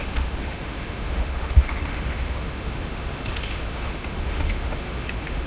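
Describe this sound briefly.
Kayak paddle strokes in the water, with scattered small splashes and drips off the blade, over a steady low rumble.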